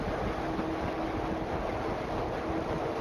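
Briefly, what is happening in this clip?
Train running at speed through a rail tunnel, heard through an open carriage window: a loud, steady rush of wheels on rail.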